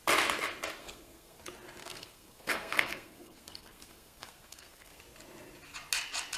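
Small metal hardware clicking and rattling in three short bursts as a washer and M6 nut are picked up and fitted by hand onto a battery cell terminal.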